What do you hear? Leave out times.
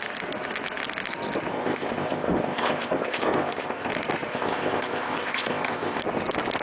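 Wind buffeting the microphone with rattling and tyre noise from a small vehicle riding along a paved street, with many short clicks from the mount.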